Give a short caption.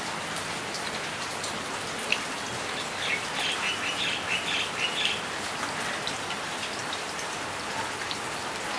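Steady rain, with scattered drops ticking on wet leaves.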